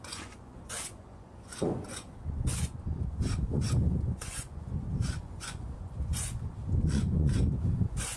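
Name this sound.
trowel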